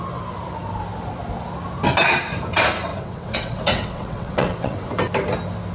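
Ceramic bowls clinking and knocking as they are stacked and set onto a kitchen cabinet shelf: a run of sharp clinks beginning about one and a half seconds in, the loudest two close together at the start.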